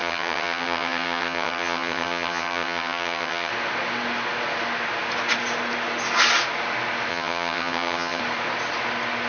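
Steady background hiss with a faint low hum. A single click comes just before five and a half seconds in, followed shortly after by a brief scrape.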